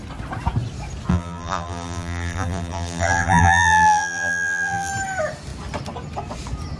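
A rooster crowing once, a single long crow held for about two seconds, starting about two and a half seconds in.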